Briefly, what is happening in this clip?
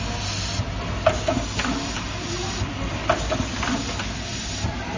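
Automatic cap feeding and labeling machine running.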